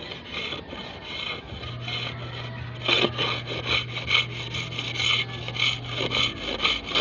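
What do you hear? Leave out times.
Knife blade shaving a bamboo strip in repeated scraping strokes, whittling it thinner so both wings of a kite's curved spar come out even.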